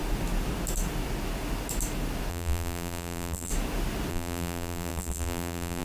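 Four faint computer-mouse button clicks at uneven gaps of a second or more, each a quick press-and-release pair, over near-silent room tone.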